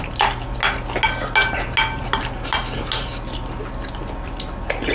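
A spoon stirring and tapping in a glass bowl of sauce: a run of short clinks, some ringing briefly, every half second or so for about three seconds, then fainter scrapes and ticks, under a low steady hum.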